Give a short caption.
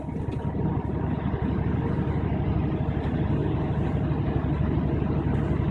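Class 153 diesel railcar's underfloor Cummins engine working under power as the train pulls away, heard from inside the carriage.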